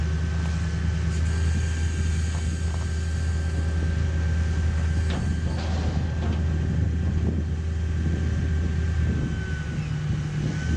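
Excavator diesel engine running under load with a steady hydraulic whine, as an Indeco ISS 10/20 hydraulic shear works on a steel tank wall; a few short sharp metal cracks come from the sheet steel being torn. The whine dips briefly near the end.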